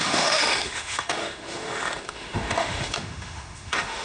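Skateboard scraping along a concrete ledge, then a sharp, loud clack of the board hitting the ground about a second in. More board pops and clacks follow, with another sharp snap near the end.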